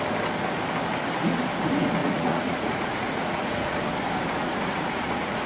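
Steady hiss of room noise, with faint, indistinct voices about one and a half seconds in.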